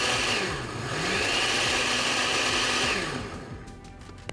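Countertop blender motor running at speed as it blends a smoothie. It dips briefly about a second in and recovers, then is switched off and winds down about three seconds in. A short click comes near the end.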